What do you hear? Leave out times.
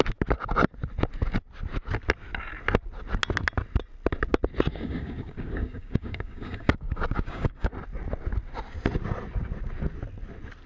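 Close handling noise: irregular clicks, knocks and scraping with a low rumble, as the camera rubs and bumps against a wooden pole, its steel cable and clothing.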